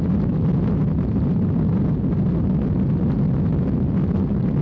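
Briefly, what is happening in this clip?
Jet airliner on its takeoff roll, heard inside the cabin: the engines at takeoff power make a loud, steady rumble.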